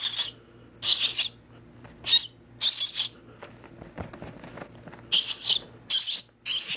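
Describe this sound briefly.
Nestling songbird begging for food.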